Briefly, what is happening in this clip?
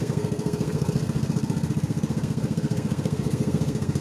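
Engine of a motorized outrigger boat running steadily under way, with wind and water noise over it.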